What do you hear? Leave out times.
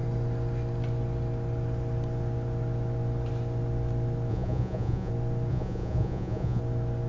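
A steady machine hum, a low tone with several fixed higher tones above it, unchanging throughout. A few faint light clicks come through it, from hands handling wiring at the distributor.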